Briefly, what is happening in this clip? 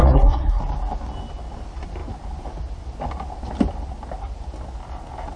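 Scattered clicks and knocks of parts being handled and moved behind a car's stripped dashboard.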